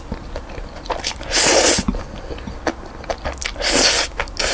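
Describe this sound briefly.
A person slurping instant jjajang ramen noodles off chopsticks, four hissing slurps.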